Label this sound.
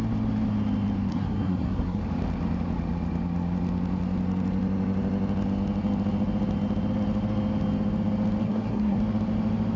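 motorcycle engine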